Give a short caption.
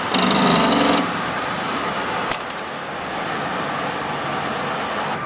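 Steady road noise of a vehicle travelling at speed, with a semi truck alongside.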